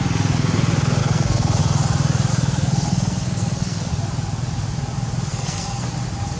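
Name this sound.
vehicle engine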